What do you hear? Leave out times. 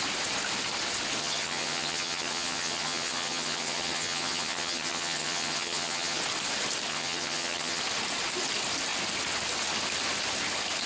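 Steady rain falling, with many individual drops heard as fine ticks.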